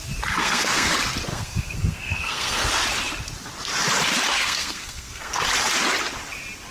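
Small waves lapping on a sandy shore, washing in about every one and a half seconds.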